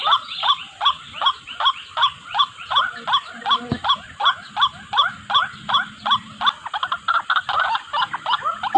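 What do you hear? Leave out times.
White-breasted waterhen calling.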